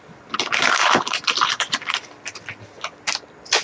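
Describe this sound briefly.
Trading cards handled between the fingers.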